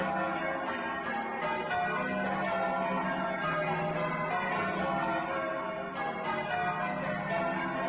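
A ring of eight church bells, two of them restored Bilbie bells on new clappers, rung full circle and heard from inside the bell chamber. The strikes follow one another several times a second over long, overlapping ringing tones.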